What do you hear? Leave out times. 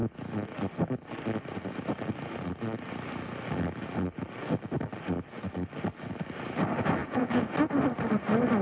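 AM radio tuned to 1020 kHz hissing and crackling with static.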